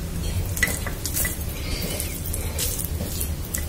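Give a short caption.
Mostly near silence, with faint scrapes and taps of a flat spatula scooping cooked rice pulao out of a pan onto a plate.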